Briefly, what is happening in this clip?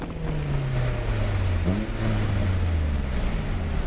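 Turbocharged Honda Prelude four-cylinder engine, heard from inside the cabin. It idles with a low rumble.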